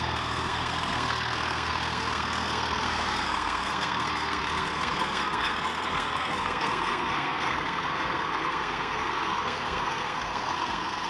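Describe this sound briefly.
Swaraj 963 4x4 tractor's diesel engine running steadily under load in medium gear, driving an 8-foot Landforce super seeder's rotor through the soil.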